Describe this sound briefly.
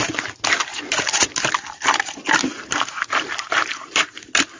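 Wet mangrove mud crackling and popping.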